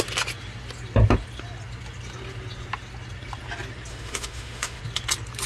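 Scissors snipping and plastic shrink wrap crackling as it is cut and handled: scattered sharp clicks, with a louder snip and a dull knock about a second in.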